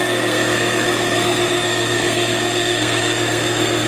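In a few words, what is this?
jigsaw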